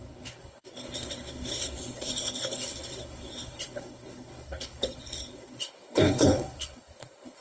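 Flour sliding and rubbing around inside a steel vessel as it is tilted and shaken to remove the excess, then two loud knocks in quick succession about two-thirds of the way through as the vessel is knocked.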